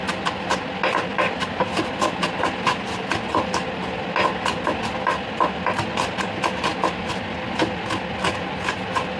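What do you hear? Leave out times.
Chef's knife chopping small red onions on a bamboo cutting board: sharp, irregular knocks of the blade striking the board.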